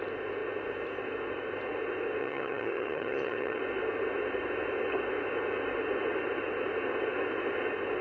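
Steady hiss of band noise from an sBitx transceiver's receiver on the 11-metre band, an open channel with no station coming through. The hiss is cut off above about 3 kHz and grows slightly louder over the stretch.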